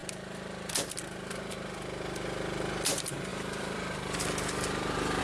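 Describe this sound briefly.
Portable generator engine running steadily in eco mode.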